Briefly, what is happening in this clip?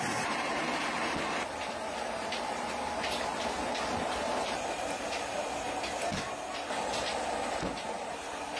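Rotary veneer peeling lathe running as it peels a log into a continuous sheet of veneer: loud, steady machine noise.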